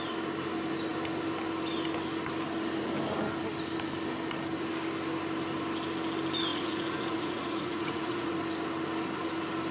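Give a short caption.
Steady, high-pitched chorus of insects.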